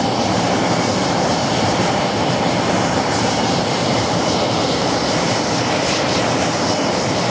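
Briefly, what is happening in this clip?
Jet engines of an EA-6B Prowler, its twin turbojets, running on a carrier flight deck as it taxis up to the catapult: a steady, loud rush with a faint high whine over it.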